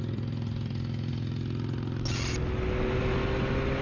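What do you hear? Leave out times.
Motorcycle engine running steadily at low road speed with a low rumble.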